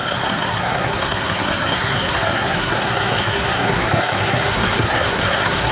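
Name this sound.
diesel engine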